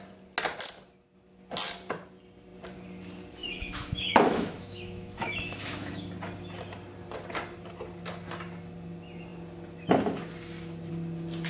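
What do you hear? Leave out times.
A hand ratchet tightening the bolts of a mower engine's air cleaner base.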